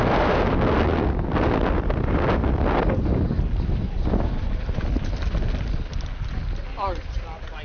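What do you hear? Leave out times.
Wind rushing over a helmet-mounted action camera's microphone as a mountain bike is ridden fast down a dry dirt trail, with the bike rattling and clattering over the rough ground.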